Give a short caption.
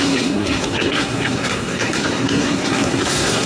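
A person biting into a crisp fried taco shell and chewing.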